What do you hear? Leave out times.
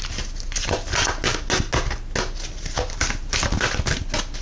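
Tarot cards being shuffled by hand: a dense, irregular patter of short card clicks and slaps that goes on throughout.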